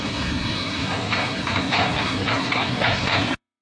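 Water play exhibit being worked by hand: a steady rush of running water and a low hum, with a quick run of clicks and clacks from the mechanism starting about a second in. The sound cuts off suddenly near the end.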